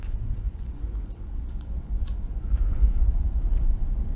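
Fingers picking and scratching at the wrapping of a pack of game cards, trying to get it open: scattered small clicks and crinkles over low handling noise, with a sharper click near the end.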